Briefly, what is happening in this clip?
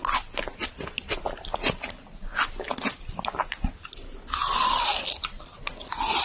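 Close-miked crunching and chewing of a chocolate-coated ice cream bar: a steady run of crisp cracks from the chocolate shell.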